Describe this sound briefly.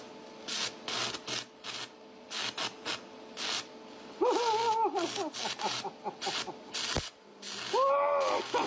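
Stick-welder arc struck with a sparkler as the electrode, crackling and sputtering irregularly, over a steady hum.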